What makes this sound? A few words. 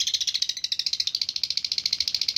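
lovebird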